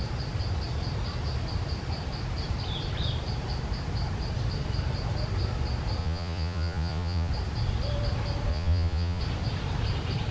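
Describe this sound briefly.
An insect trilling steadily in a fast, even pulse.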